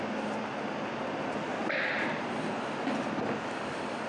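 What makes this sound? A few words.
room noise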